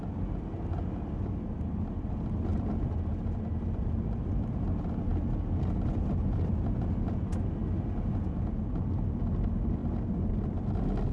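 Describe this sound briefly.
A car driving, heard from inside.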